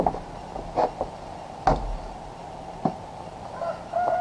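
Young puppies shifting about in a wicker basket: a few light knocks and scratches, with one sharper knock a little before the middle. Near the end a faint, steady whine starts.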